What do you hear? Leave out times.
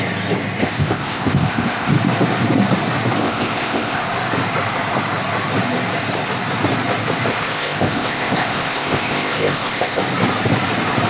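A steam-hauled train under way, heard from an open coach window, with the carriage wheels clattering over the rail joints and the exhaust and steam hiss of the LNER A4 Pacific No. 60007 Sir Nigel Gresley working ahead.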